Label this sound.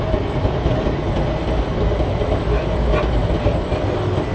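machinery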